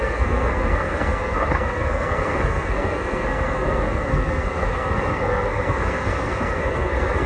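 Steady rush of the Seljalandsfoss waterfall with a deep low rumble, picked up by a phone inside a waterproof case.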